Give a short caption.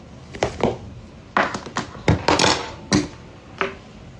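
A string of knocks and thuds: a phone and a sneaker being handled and set down on a glass tabletop, in a small quiet room.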